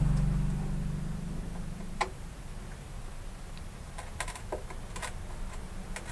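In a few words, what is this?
soldering iron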